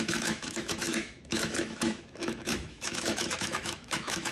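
Akedo Warriors battle figures' plastic controllers being worked rapidly by hand, a fast, uneven run of clicking and clacking as the figures strike at each other.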